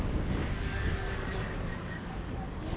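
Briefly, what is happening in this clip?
Riding an electric scooter at speed: steady wind rush on the microphone mixed with the rumble of the tyres on the path.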